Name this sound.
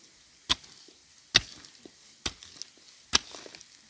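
chopping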